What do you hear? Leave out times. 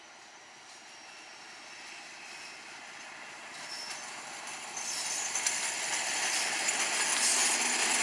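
Class 56 diesel locomotive.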